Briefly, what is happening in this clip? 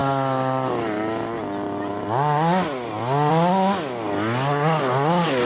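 Small two-stroke engines of radio-controlled off-road buggies, revving up and falling back over and over as the cars race over the jumps, with a couple of longer stretches held at a steady note.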